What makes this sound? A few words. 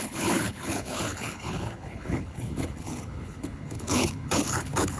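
ice scraper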